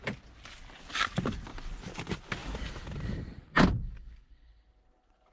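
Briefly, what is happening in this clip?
Ford Fusion car door being opened and shut.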